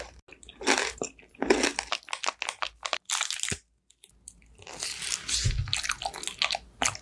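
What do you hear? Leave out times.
Close-miked eating sounds: biting and chewing.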